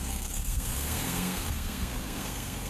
1970 VW Bug Engine Starting Sputtering 01
Using a Zoom H2n to record the sound of my 1970 VW Beetle as I started it.
motor, Bug, starter, old, Beetle, engine